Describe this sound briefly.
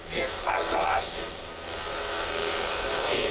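Speedway motorcycles racing, their 500 cc single-cylinder methanol engines rising and falling in pitch over and over as the riders throttle along the straights and slide through the bends.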